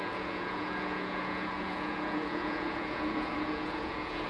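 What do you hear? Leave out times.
Steady machinery hum: an even drone with a few constant tones in it that does not change.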